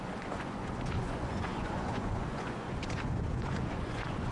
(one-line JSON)
{"title": "Latvia, Ventspils, walking on pier", "date": "2012-08-14 13:25:00", "latitude": "57.40", "longitude": "21.52", "altitude": "1", "timezone": "Europe/Riga"}